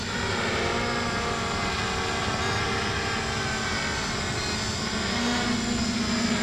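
Hexacopter rotors whirring in flight: a steady, many-pitched buzz that grows louder over the last few seconds as the craft flies closer.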